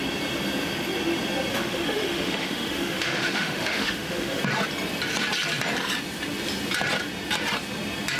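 Long metal paddle scraping and clinking against a large aluminium pot as minced meat is stirred, in several strokes from about three seconds in, over a steady kitchen drone.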